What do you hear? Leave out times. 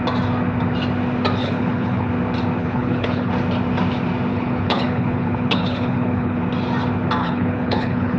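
Spatula scraping and clicking against an iron wok as vegetables are stir-fried.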